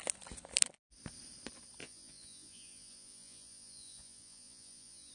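A few sharp clicks and knocks in the first second, then, after a brief cutout, insects droning steadily at a high pitch.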